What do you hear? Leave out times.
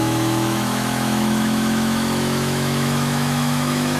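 2012 Camaro SS's 6.2-litre V8 running hard under load on a chassis dyno, its pitch climbing steadily through a dyno pull.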